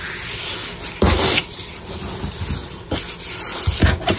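Hands rubbing and pressing along a fold in cardstock to crease it flat on a cutting mat, a dry paper rustle, with a couple of soft knocks about a second in and near the end.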